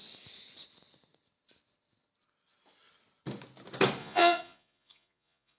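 Microwave oven door being opened: sharp clacks of the latch and door about three and a half seconds in, followed straight after by a brief pitched sound, the loudest moment.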